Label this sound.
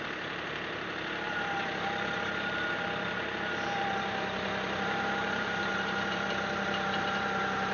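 tractor engine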